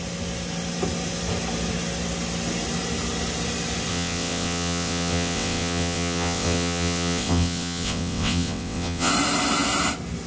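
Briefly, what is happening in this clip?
Mazak Integrex 100-IV ST CNC turn-mill lathe running, a steady hiss with a low machine hum as its milling head and spindles move.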